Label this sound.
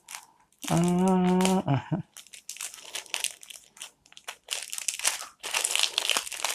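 plastic packaging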